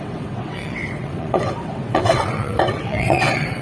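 Steel spoon scraping thick cooked ragi dough out of a steel kadhai into a steel bowl. From about one and a half seconds in come several sharp metal clinks and scrapes.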